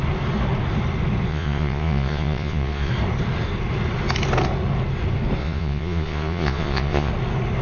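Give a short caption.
Steady rushing wind rumble on the microphone of a bicycle descending fast, strongest in the low end, with a couple of brief sharp clicks late on.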